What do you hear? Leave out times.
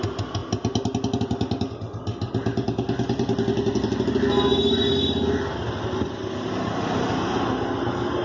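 Motorcycle engine running with a fast, even pulsing beat.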